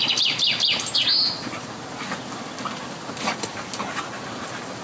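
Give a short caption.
Dogs wrestling in play on dirt, with faint scuffles and panting.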